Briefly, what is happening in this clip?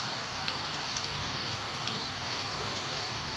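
Steady rain falling, with scattered small drips ticking through it and a faint steady high tone underneath.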